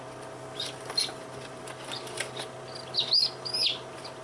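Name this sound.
chick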